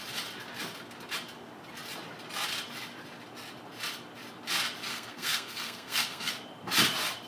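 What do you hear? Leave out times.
Scuffling and rustling of bodies, clothes and feet on a trampoline mat during wrestling, in irregular bursts.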